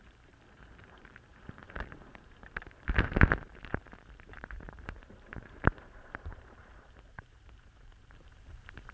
Merritt Trail, St. Catharines, ON, Canada - The Twelve | Abandoned GM Lands
The lower Twelve Mile Creek in the City of St. Catharines ON has been entirely reconstructed for industrial use since the mid nineteenth century, first for the Welland Canal then for DeCew Generating Station. An abandoned General Motors plant sits on the east side of the lower Twelve. I set my H2n recorder opposite that site on the Merritt Trail on the west side of the creek then threw a hydrophone some meters out into the water. Above water, we hear many birds, Canada Geese honking and shaking, my dog panting and city traffic. Below water, the sounds are a mystery as there is no way to see the life that carries on in this murky water. One week before this recording, an environmental report was submitted to the City regarding storm sewer outfalls from the abandoned plant, including that the former GM sewer and municipal sewer outfalls exceed the PCB threshold. The Twelve empties into Lake Ontario, one of the Great Lakes which hold 23% of the world's surface fresh water.
Golden Horseshoe, Ontario, Canada, 24 July 2020, 13:15